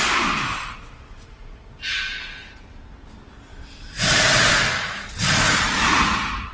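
Close breathing at the microphone: four loud, breathy exhalations, a short one about one and a half seconds in and two longer ones back to back near the end.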